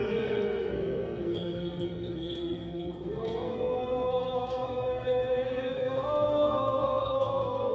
Jerusalem, Israel, Church of Holy Sepulcher - Chanting- Church of the Holy Sepulchre-2
A Zoom recording of the second part of the daily 17:00 pm chanting at the Church of the Holy Sepulchre, Christian Quarter of the Old City of Jerusalem
12 November 2021, 17:17